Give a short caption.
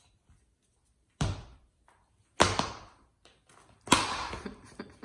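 A monkey banging a sneaker against a hard marble floor and wall.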